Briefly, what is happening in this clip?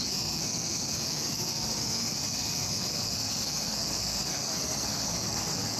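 A steady, high insect chorus drones without a break.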